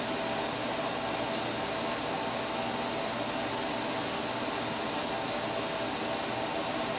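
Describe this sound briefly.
Steady whir of a running fan, with a few faint steady tones in it.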